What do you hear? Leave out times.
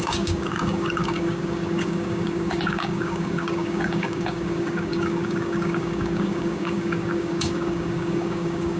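Corgi puppy gnawing and crunching a hard bone-shaped dog biscuit held in a hand: scattered sharp crunches and tooth clicks, a few louder than the rest, over a steady low hum.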